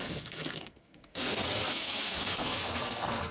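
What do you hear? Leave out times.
A car tyre rolling over and crushing one object after another, with cracking, crunching and squishing, each clip cut off abruptly.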